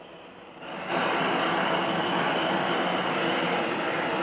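Roofing torch flame rushing as it heats torch-down membrane. The flame is fainter at first, then becomes a loud, steady rush about a second in.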